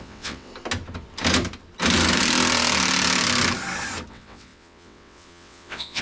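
Cordless ratchet with a 10 mm socket backing a fastener out of a car door's inner panel: a loud steady motor whir lasting about a second and a half, its pitch dropping slightly, after a few clicks and knocks as the socket is fitted.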